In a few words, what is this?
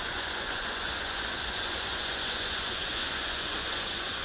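stream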